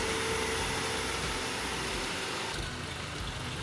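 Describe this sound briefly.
Combine harvester running steadily: a deep diesel engine hum under a constant whirring machinery noise.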